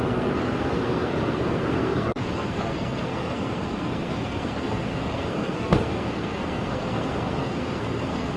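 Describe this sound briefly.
Steady low hum of idling truck engines with even background noise.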